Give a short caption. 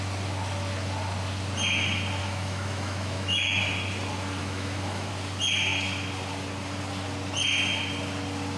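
Eurasian otter calling repeatedly.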